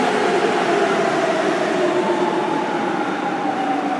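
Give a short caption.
Subway train pulling into an underground station and running past close by: wheels on the rails with a motor whine that falls slowly in pitch as the train slows.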